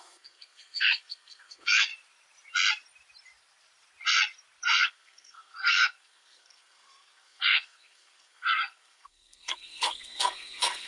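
Purple heron giving single short calls, nine of them spaced irregularly about a second apart; from about nine seconds in, a quicker series of short sharp sounds, about three a second, over a faint steady hum.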